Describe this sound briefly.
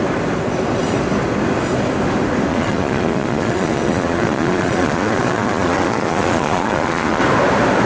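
Locomotive-hauled passenger coaches rolling across a railway bridge: a steady rumble of wheels on rails.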